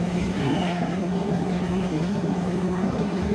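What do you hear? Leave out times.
Inside an SMRT C151 metro car under way: steady running noise of wheels on rail and the car body, with a low hum.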